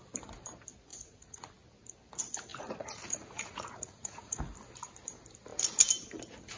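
Small clicks and rattles, with short metallic jingles of a dog's collar tags about two and five and a half seconds in, the second the loudest, and a dull thump near the middle.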